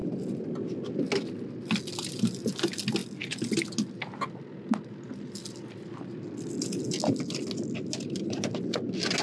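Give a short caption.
A speckled trout being handled and unhooked on the deck of a small boat: scattered knocks, rattles and wet flapping and squishing sounds, in two busier clusters, over a steady low background rumble.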